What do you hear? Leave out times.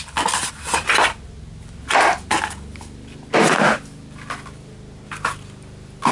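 Books, notebooks and papers being handled in a plastic storage box: a string of short knocks, rustles and scrapes.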